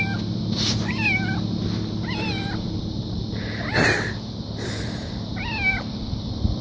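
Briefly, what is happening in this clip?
Kitten meowing over and over for attention.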